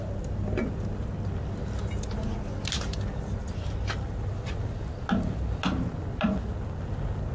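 Several sharp, separate clicks and knocks over a faint low rumble, bunched in the middle: a wooden spoon knocking against an enamel saucepan of rice as it is stirred.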